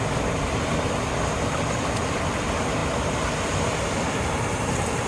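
Steady rushing outdoor noise at an even level, with no distinct splashes or knocks standing out.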